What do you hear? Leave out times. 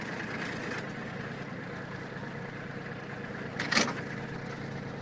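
Tractor engine idling steadily, with a few sharp clicks over it.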